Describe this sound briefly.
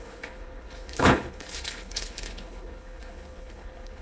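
Small tools and parts handled on a workbench.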